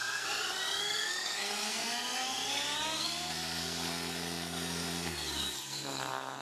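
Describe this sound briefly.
Align T-Rex 600E electric RC helicopter spooling up.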